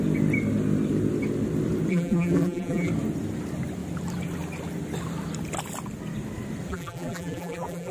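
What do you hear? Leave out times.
A motor engine hums steadily.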